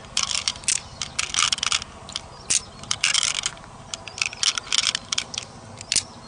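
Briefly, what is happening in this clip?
Fingers probing and squeezing the wet flesh of a large freshwater mussel: irregular short squelching, tearing bursts mixed with small sharp clicks.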